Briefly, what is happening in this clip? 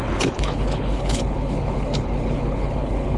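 Car engine running, heard from inside the cabin as a steady low rumble.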